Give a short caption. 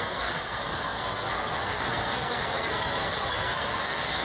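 Loaded coal cars of a freight train rolling past: a steady rumble of steel wheels on the rails.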